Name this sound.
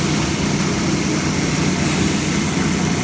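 factory machinery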